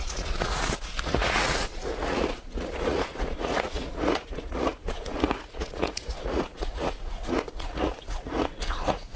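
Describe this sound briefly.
Biting and chewing of powder-coated frozen ice chunks, close to a clip-on microphone: a rapid, continuous run of crisp crunches as the ice is broken between the teeth.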